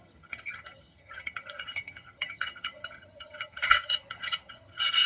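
Plastic model-kit wing parts and a thin rod clinking and tapping against the inside of a glass bottle as the parts are worked into place: a run of small irregular clicks, with a louder scraping rattle about five seconds in.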